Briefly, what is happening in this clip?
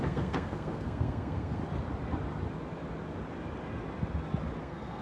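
City street traffic.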